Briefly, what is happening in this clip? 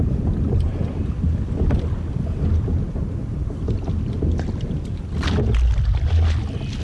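Wind buffeting the microphone in a heavy, steady low rumble, with choppy water slapping around a kayak.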